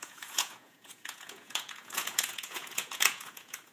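Clear plastic packaging crinkling and rustling in irregular crackles as kit parts are handled.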